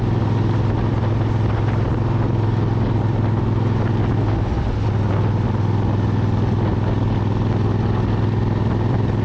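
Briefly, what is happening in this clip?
2003 Suzuki Intruder 1400's V-twin running steadily at cruise through Vance & Hines Classic pipes, heard from the rider's chest.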